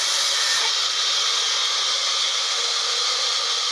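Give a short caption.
Sawmill band saw cutting lengthwise through a teak beam: a steady, loud, high-pitched hiss of the blade running in the wood.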